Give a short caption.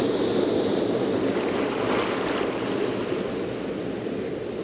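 A steady rushing noise like ocean surf, swelling and fading slowly, with no clear pitch.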